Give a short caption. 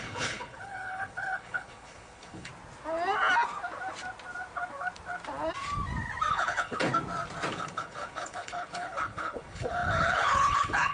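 Chickens clucking and cackling.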